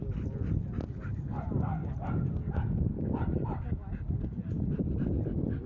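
Dogs barking in short calls, mostly around the middle, over a steady low rumble of wind on the microphone.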